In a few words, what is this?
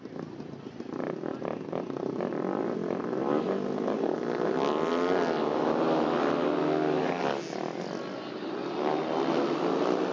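motorcycle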